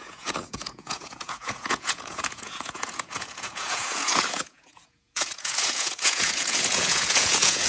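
Small cardboard gift box handled and its flap pulled open, with light scrapes and taps. After a brief gap about five seconds in, blue tissue paper crinkles and rustles steadily as it is unwrapped.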